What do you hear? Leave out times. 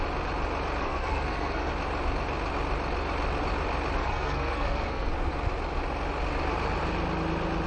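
John Deere 8400 tractor's diesel engine running steadily, with a steady rushing noise over it, as the grain cart's auger unloads corn into a truck trailer.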